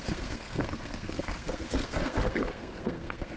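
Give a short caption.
Mountain bike riding over a rough trail: rolling tyre noise with a low rumble and many irregular knocks and rattles from the bike.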